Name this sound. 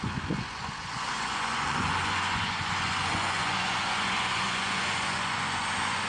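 tractor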